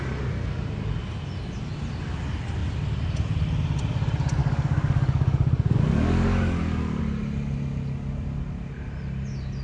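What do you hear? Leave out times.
Motor vehicle engines running close by, several passing in swells.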